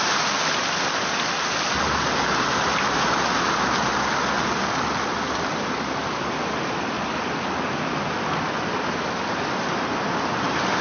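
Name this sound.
fountain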